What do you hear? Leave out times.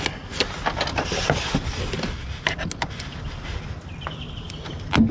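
Scattered metallic clicks and taps from a flat screwdriver working a spring hose clamp onto the top radiator hose.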